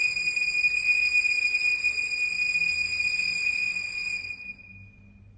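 Soundtrack drone: a steady high-pitched tone over a hiss, fading away about four and a half seconds in and leaving a faint low hum.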